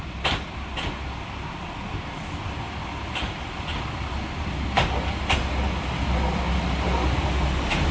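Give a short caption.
Akechi Railway diesel railcar drawing into the platform, growing louder, with scattered clicks.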